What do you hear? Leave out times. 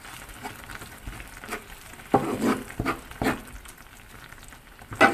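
Chopped squid, onion and peppers sizzling gently in a frying pan while a wooden spatula stirs them.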